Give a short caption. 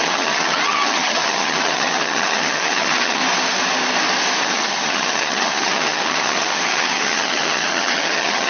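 Lockheed C-130 Hercules's four Allison T56 turboprop engines running steadily on the ground, propellers turning: a loud, unchanging high-pitched turbine whine over a low, even propeller hum.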